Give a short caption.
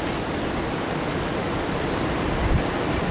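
Steady hiss of outdoor background noise.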